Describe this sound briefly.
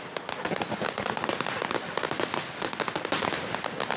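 Fireworks display: a dense, irregular string of bangs and crackles from bursting aerial shells.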